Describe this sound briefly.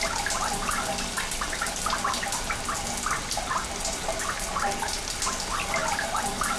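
Water running through a sewer pipe: a steady rush of flow with many small gurgles throughout.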